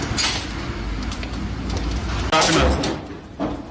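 On-scene sound of a building fire: people's voices amid scattered sharp cracks and knocks over a low rumble, with one louder noisy burst about two and a half seconds in.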